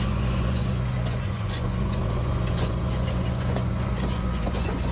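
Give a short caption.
Caterpillar D7R Series 2 bulldozer's diesel engine working under load as it pushes dirt, its pitch rising and falling several times as the engine revs and lugs.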